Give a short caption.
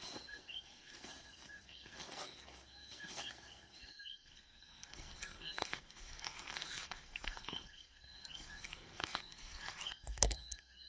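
Rainforest ambience of repeated short bird chirps and a thin high steady tone.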